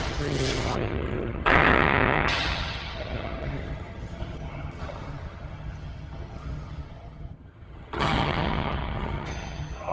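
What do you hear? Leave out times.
Longsword sparring: several sharp clashes and thuds of training longswords and stamping footwork on a hardwood floor, each ringing out in a long echo off the court's bare walls.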